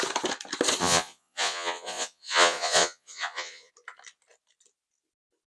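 Toy-car packaging being opened by hand: a run of loud crunching and crackling bursts, dying away to a few faint crackles and stopping about four and a half seconds in.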